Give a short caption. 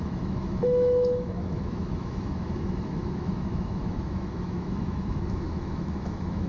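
Cabin noise of a Boeing 737-800 taxiing: its CFM56-7B engines hold low taxi power as a steady hum over a low rumble.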